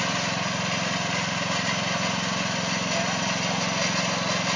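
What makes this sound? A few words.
tractor engine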